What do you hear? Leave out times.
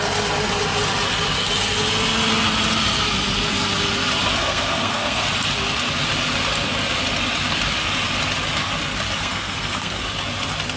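N gauge model train running on the track, its small electric motor whirring and wheels rattling over the rails.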